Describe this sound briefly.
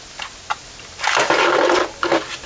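Two Insteon six-button keypad wall switches being handled and set down on a table: a series of irregular knocks and clatters from their plastic housings and metal mounting straps.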